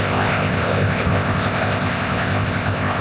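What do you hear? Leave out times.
Steady, deep roar of tornado wind heard through window glass, a low rumble with a hiss on top that holds an even level.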